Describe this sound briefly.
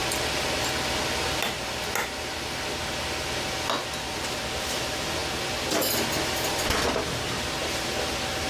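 Microwave oven in use.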